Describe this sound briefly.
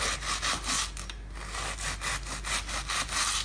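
Knife slicing a half head of cabbage very thin on a wooden cutting board: a quick run of crisp crunching cuts, each with the blade tapping the board.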